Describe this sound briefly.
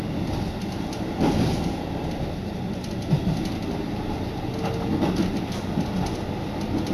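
Train running on the rails, heard from inside the carriage.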